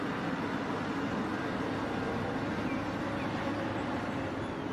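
Caterpillar 6015B hydraulic mining excavator's diesel engine running steadily with a low hum while it dumps a bucket of sand into a dump truck.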